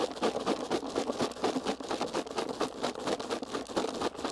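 Lidded plastic bait box of particle mix (tiger nuts, maize, wheat and hemp) being shaken hard, the seeds rattling against the plastic in a continuous rough clatter as they are coated in bait powder.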